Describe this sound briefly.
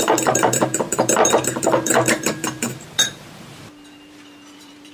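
Fork whisking an oil-and-lemon dressing in a glass bowl.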